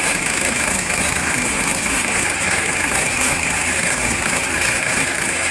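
Powertrac Euro 50 tractor's three-cylinder diesel engine running steadily at low speed, heard from the driver's seat.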